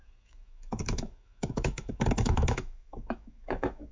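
Typing on a computer keyboard: a short flurry of keystrokes about a second in, a longer fast run in the middle, then a few separate key presses near the end.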